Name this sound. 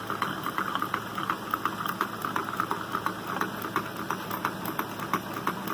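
Stirling engine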